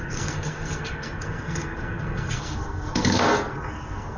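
A short rasp of a tape measure blade being drawn out along the wall, about three seconds in, over a low steady hum.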